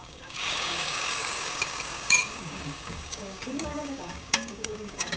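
Pork liver slices with garlic sizzling in a wok while metal tongs stir and turn them, the tongs clicking and scraping against the pan several times. The sizzle swells about half a second in and eases off after a couple of seconds.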